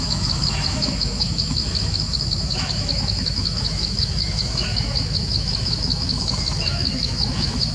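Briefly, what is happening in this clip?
A steady, high-pitched insect trill that pulses rapidly and keeps going without a break, with no other clear sound standing out.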